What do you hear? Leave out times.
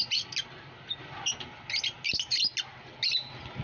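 Lovebirds chirping.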